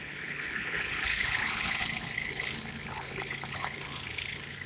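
Crunching and rustling of deep snow as dogs push and dig through it, swelling about a second in, with a sharp click about two and a half seconds in and a few lighter clicks after it.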